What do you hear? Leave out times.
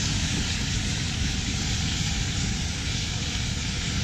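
New Holland CR9090 combine running while harvesting corn: a steady, loud machine drone with the rush of stalks going through the corn head.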